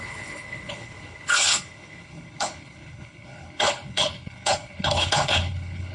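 A metal spoon clinking and tapping against a glass jar and a steel bowl as powder is spooned in. The clicks are light and scattered, with a quick run of several together about five seconds in.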